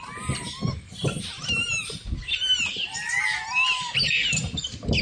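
Rhesus macaques squealing and chirping while they feed on corn, many short high calls rising and falling and overlapping. There is a dull thump just before the end.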